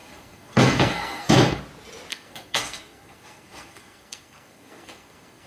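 Two loud clunks about a second apart from a hand-lever bench stud press squeezing a press stud into latex sheeting, followed by a few lighter clicks.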